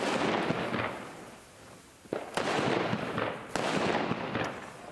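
Mini Toffee butterfly firecrackers (small spinning ground bangers by Original Fireworks) going off on paving, three in turn: each starts with a sharp crack and then a loud fizzing rush that fades over about a second.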